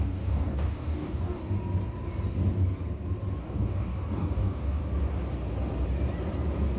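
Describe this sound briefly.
MTR Kwun Tong Line M-Train (Metro Cammell electric multiple unit) accelerating away from a station, heard from inside the car. A steady low rumble of wheels on rail runs throughout.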